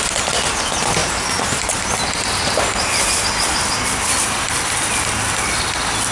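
Horse's hooves striking a sand arena at a canter: a run of sharp hoofbeats in the first second or two, growing sparser and fainter as the horse moves away.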